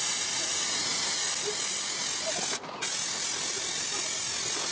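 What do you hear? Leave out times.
Aerosol spray can of lacquer hissing steadily as a clear coat is sprayed on, stopping abruptly several times between passes.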